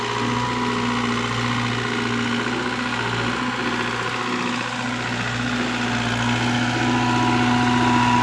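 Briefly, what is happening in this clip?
A Belarus 510 tractor's four-cylinder diesel engine runs steadily under load as it pulls a laser land leveler over the field.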